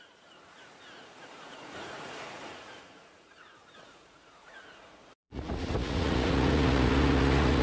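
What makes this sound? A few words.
motorboat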